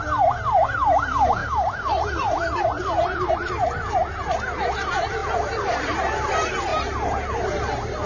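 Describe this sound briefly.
Police vehicle siren on a fast yelp.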